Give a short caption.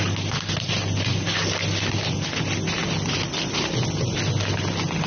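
Scissors snipping through a plastic courier mailer bag, a quick run of sharp cuts and crinkles.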